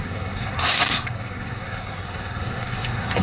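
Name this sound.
hand tool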